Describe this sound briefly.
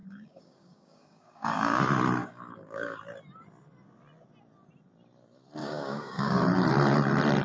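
Motocross motorcycle engines revving hard as bikes pass close by, in two loud bursts.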